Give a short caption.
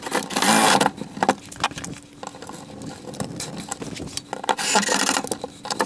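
Handling noises of a wooden wall shelf being positioned and fastened: scattered light clicks and knocks.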